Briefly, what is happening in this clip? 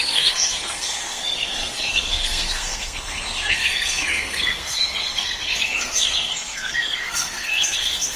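Many songbirds chirping and singing at once, dense overlapping high chirps with a few lower, rapid trills now and then.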